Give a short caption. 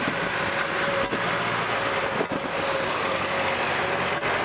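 A line of diesel farm tractors driving past one after another, their engines running steadily, with tyres swishing on the wet road.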